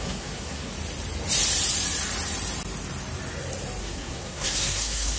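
Chickpea vadas deep-frying in hot oil in a steel pan, a steady sizzling hiss. The sizzle flares up sharply twice, as fresh vadas of batter are dropped into the oil, and dies back down each time.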